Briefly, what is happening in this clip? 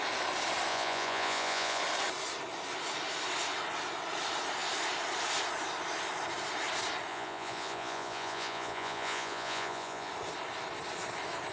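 Handheld gas torch hissing steadily as its flame melts brazing rod into a crack in a cast iron wood-stove plate.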